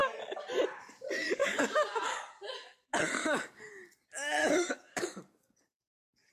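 A person coughing in a run of short bursts, mixed with brief voiced sounds, stopping about five seconds in.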